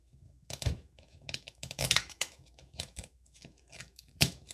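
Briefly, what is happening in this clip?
Plastic shrink wrap being picked at with a fingernail and peeled off a plastic toy bottle. Scattered scratches and clicks come first.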